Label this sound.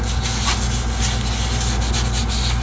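sandpaper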